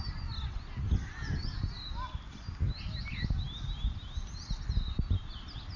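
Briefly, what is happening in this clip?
Several birds chirping and singing from the trees, a busy run of short calls that glide up and down in pitch, over a low, uneven rumbling noise.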